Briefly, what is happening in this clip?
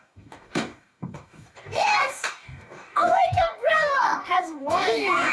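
Children shouting and squealing during an indoor dodgeball game, with a ball hitting and bouncing off the floor and walls in a handful of sharp knocks.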